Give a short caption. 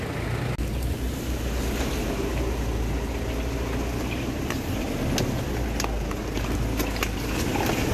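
Ford Everest 4x4's diesel engine running while driving off-road, with knocks and rattles over rough ground.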